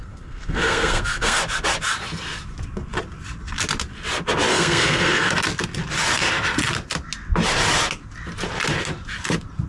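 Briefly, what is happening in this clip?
Vinyl wrap film being worked onto a car door with a handheld wrap squeegee.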